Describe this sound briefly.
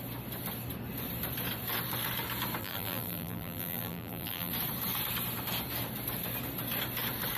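AFX GT40 HO-scale slot car running laps on a plastic slot-car track.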